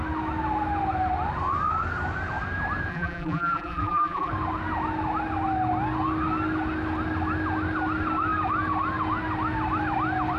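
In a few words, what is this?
siren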